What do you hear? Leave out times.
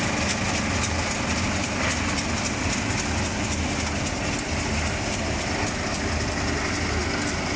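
Vibrating shaker conveyors of a french fry production line running, driven by electric vibration motors, with potato strips moving over stainless steel mesh trays.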